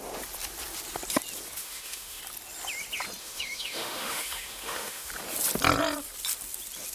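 Truffle pig snuffling and grunting as it roots with its snout in soil and leaf litter, with a sharp click about a second in and a louder grunt about five and a half seconds in.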